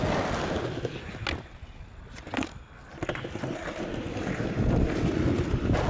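Skateboard wheels rolling over rough asphalt, a steady rumble, with two sharp clacks of the board about one and a half and two and a half seconds in.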